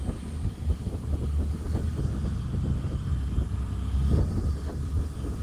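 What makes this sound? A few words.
boat engine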